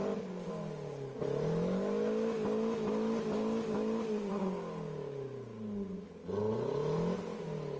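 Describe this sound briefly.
Suzuki Grand Vitara 4x4 engine revved hard and repeatedly, the pitch climbing, holding high.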